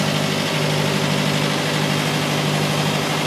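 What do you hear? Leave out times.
Motorboat engine running steadily while the boat is under way: an even low drone, with a rush of wind and water over it.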